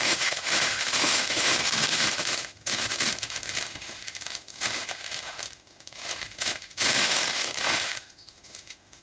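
Clear plastic packaging bag crinkling and rustling in irregular bursts as a T-shirt is pulled out of it, busiest at the start and again about six and a half seconds in, then dying down near the end.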